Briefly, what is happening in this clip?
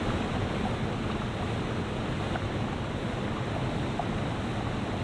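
Floodwater rushing over a waterfall and through the creek: a loud, steady rush of water from a creek in flood.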